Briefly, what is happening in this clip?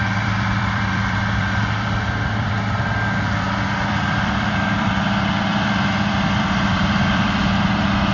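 International Harvester tractor's diesel engine running steadily as it pulls a working Vermeer round baler through windrowed hay, growing louder as it comes closer.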